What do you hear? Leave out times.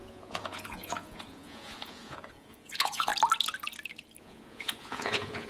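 Kitchen tap running in a steady rush over wooden utensils in a stainless steel sink as they are rinsed.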